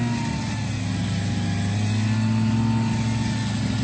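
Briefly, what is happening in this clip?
Vehicle engine running steadily under way.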